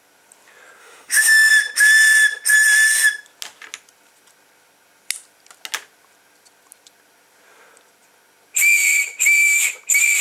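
A short drinking-straw pipe, bottom end sealed with a finger, blown across the top: three breathy whistling notes, then a couple of scissor snips as the straw is cut shorter, then three higher-pitched notes near the end. The shorter straw gives the higher note.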